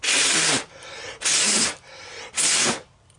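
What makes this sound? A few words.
spray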